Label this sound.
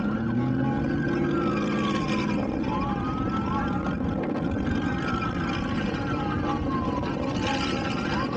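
siren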